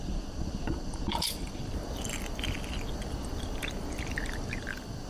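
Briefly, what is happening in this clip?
Metal tongs setting peeled lychees into a drinking glass.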